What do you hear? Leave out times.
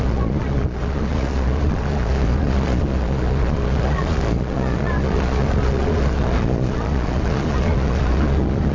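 Wind buffeting the microphone over the wash of choppy water, with a constant low rumble.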